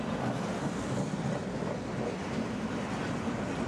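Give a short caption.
Freight train's loaded flatcars rolling past close by: a steady, loud rumble of steel wheels on rail, with a few sharp clicks as wheels cross rail joints.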